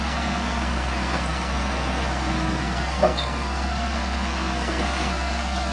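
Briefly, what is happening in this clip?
Komatsu PC78 compact excavator's diesel engine running steadily under hydraulic work while a bucket of crushed stone is tipped out.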